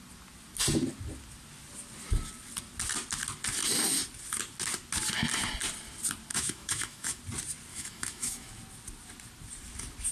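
A deck of tarot cards being shuffled and handled by hand: a run of short soft card clicks and flicks, with a longer rustle of cards sliding about three and a half seconds in.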